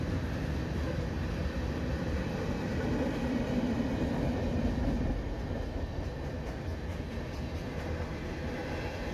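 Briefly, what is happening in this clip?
Tank cars and covered hoppers of a mixed freight train rolling past close by: steel wheels running on the rails, loud and steady throughout.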